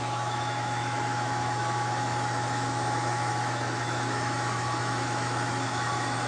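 Electric motor spinning a GM three-wire alternator on a bench rig, running steadily with a hum and a thin constant whine. The alternator's exciter wire is unpowered, so it is turning without charging.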